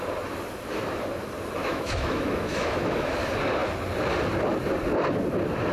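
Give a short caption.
A newly opened volcanic fissure erupting: a loud, steady rushing noise with a few short cracks scattered through it.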